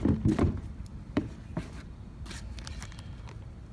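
Handling noise: a few short knocks and rubs in the first two seconds as a leather sneaker is shifted by hand and set down, the loudest about half a second in.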